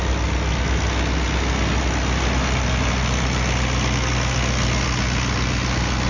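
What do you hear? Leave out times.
New Holland Dabung 85 tractor's 85 hp four-cylinder diesel engine running steadily under load, driving a wheat-straw chopper through the PTO shaft, with the chopper's running noise over the engine hum.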